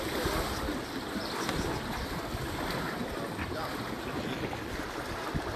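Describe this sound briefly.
Pool water splashing and lapping as a sea lion swims at the surface, with wind rumbling on the microphone and indistinct voices in the background.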